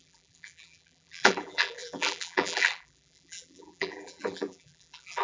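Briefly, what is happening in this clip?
Wooden spatula scraping and tossing fried rice in a frying pan: irregular scrapes and light knocks against the pan, one after another with short gaps.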